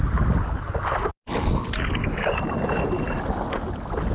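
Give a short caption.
Stand-up paddleboard paddle strokes and water splashing and lapping around the board, with wind gusting on the microphone.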